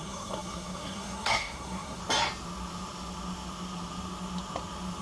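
Two sharp metal clanks a little under a second apart, from tools being handled on a steam locomotive's footplate, over a steady low hum.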